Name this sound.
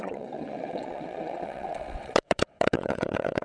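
water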